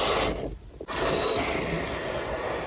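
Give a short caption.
Cardboard mailer box handled and opened by hand.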